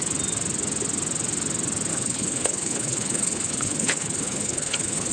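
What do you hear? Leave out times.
Steady outdoor rushing noise with a constant high hiss above it. Now and then come faint, sharp clicks and snaps from a branch being worked by hand with a small blade.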